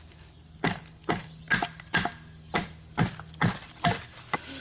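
Batoning with a budget Ozark Trail knife: a wooden baton strikes the knife's spine, driving the blade down through a piece of wood. Eleven sharp, evenly spaced knocks, about two a second, beginning about half a second in.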